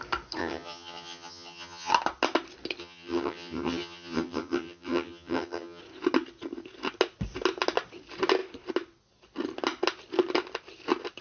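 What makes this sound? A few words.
clay chewing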